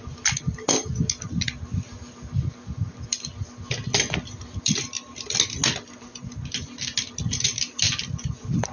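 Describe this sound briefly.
Hard plastic Tobot transforming robot toys and toy cars being handled: irregular clicks, knocks and clattering of plastic parts, busier in a few stretches.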